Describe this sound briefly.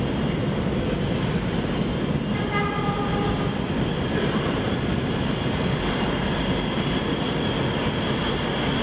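A New York City Subway train of the R143/R160 type, running not in service, approaches through the tunnel and runs through the station without stopping, with a steady rumble of steel wheels on the rails.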